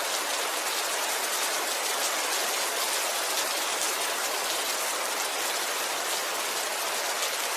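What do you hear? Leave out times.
Steady rain falling, an even hiss of many drops pattering on a surface, with no change in intensity.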